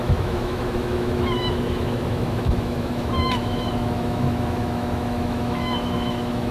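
Three short, high-pitched animal calls, about two seconds apart, over a steady low hum.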